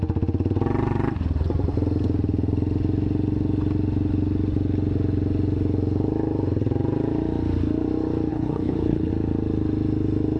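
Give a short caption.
Rebuilt ATV's engine running under load while riding.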